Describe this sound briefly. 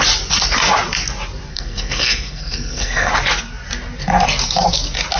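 Irregular crunching and crackling of dry leaf litter under a long-tailed macaque's feet.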